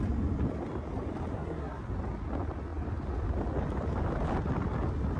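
Heavy wind buffeting the microphone: a loud, steady rumble.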